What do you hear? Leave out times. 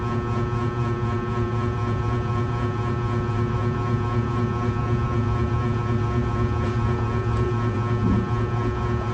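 Low, steady electrical hum with many fixed overtones.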